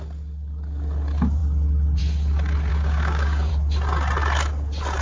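Aerosol can of Great Stuff Gap Filler expanding foam spraying through its straw, in several short spurts of hiss and sputter, over a steady low hum.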